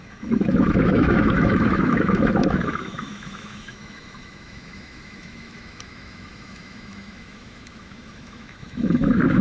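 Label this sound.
scuba bubbles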